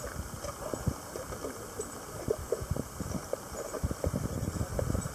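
Irregular scuffing footsteps and small knocks on a concrete and gravel shore, several a second, over a low wind rumble on the microphone.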